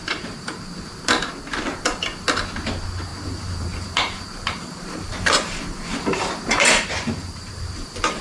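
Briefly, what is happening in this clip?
Hand tools clicking and knocking on metal hose clamps and intake tubing while the intake coupler clamps are tightened. The clicks come at irregular intervals.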